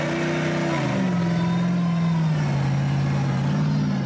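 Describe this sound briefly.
Engine of a lifted Chevrolet mud truck on tractor tires running steadily as it wades through deep muddy water.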